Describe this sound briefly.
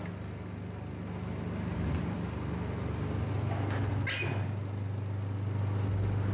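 A steady low machine hum.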